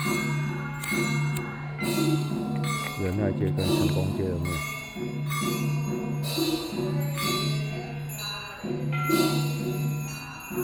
城隍廟, Chenggong St. - In the temple
Morning in front of the temple
Binaural recordings
Hualien County, Taiwan, 29 August 2014